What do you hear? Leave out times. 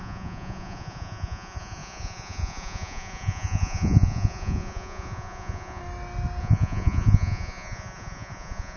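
Radio-controlled model Alpha Jet's motor whining as it flies past.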